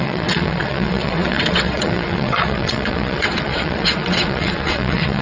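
Scattered light clicks and taps of AAA batteries being slid into a plastic lightstick handle and the battery cap being twisted on, the sharpest click nearly two and a half seconds in.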